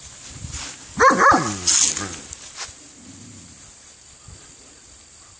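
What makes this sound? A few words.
dog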